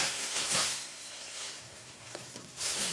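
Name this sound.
bedding rustling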